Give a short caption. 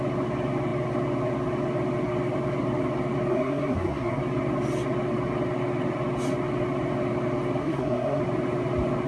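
A steady mechanical hum with several fixed pitches, unchanging throughout, with a few faint scattered ticks.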